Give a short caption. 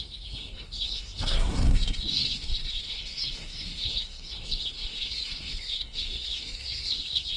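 Dense, continuous high-pitched bird chirping.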